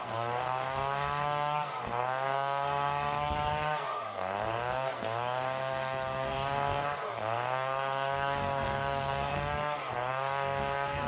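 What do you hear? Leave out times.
Stihl 070 two-stroke chainsaw ripping lengthwise along a squared log.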